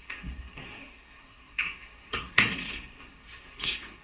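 Irregular metal clinks and knocks as the 8 mm valve-cover bolts on a Briggs & Stratton overhead-valve engine are loosened with a socket tool: about half a dozen sharp taps, the loudest about two and a half seconds in.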